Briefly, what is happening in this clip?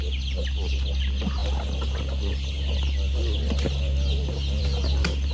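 Farmyard chickens clucking over a constant, dense high peeping of many short falling notes, with a steady low hum underneath.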